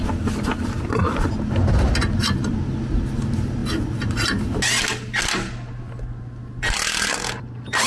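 Cordless impact wrench hammering the mounting bolts of a new bottom roller on a Cat D8H bulldozer's track frame, in three short bursts near the end. Before that come a few light metal clanks and knocks as the roller and bolts are handled.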